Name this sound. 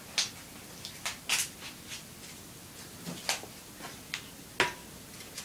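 kitchen handling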